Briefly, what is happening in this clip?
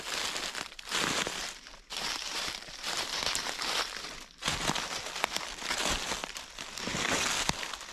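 Footsteps crunching through a thick layer of fallen autumn leaves at a walking pace, one step after another.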